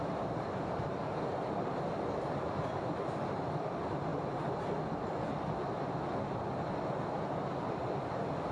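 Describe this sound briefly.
Postojna Cave's tourist train running steadily through the cave passages, its wheels and carriages rattling on the track, heard from on board.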